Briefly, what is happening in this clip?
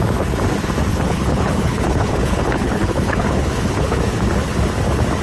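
Heavy wind buffeting the microphone over the steady drone of a motorboat's engine and water rushing past the hull.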